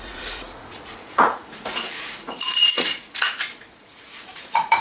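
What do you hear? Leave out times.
Metal parts of a motorcycle rear sprocket hub.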